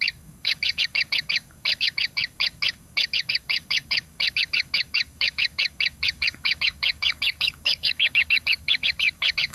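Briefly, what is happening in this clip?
Kingfisher nestlings calling from the nest burrow.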